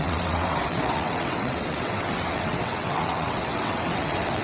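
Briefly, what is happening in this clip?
Several air (fan-flywheel) rowing machines being rowed hard at once: a steady rushing whoosh from the fans that swells with each stroke.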